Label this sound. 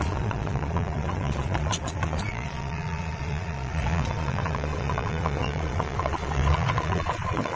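bulldozer engine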